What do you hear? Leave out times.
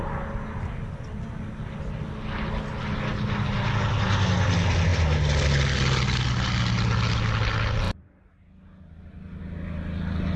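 Propeller-driven warbird flying low passes.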